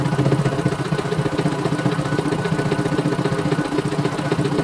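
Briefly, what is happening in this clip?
CNY E900 computerized embroidery machine stitching a design: a steady, fast run of needle strokes over a low motor hum, the embroidery hoop carriage stepping along as it sews.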